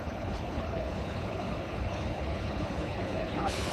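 Indian Railways express train rolling slowly along a station platform: a steady low rumble of wheels on rails, heard from aboard the train. A loud hiss sets in near the end.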